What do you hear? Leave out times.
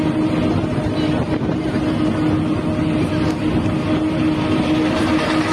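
A bus's engine drones steadily at cruising speed, with road and tyre noise heard from inside the moving bus.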